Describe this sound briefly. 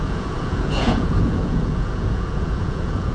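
Steady rumble of an NJ Transit Comet IV commuter train running on the rails, heard from inside the passenger car.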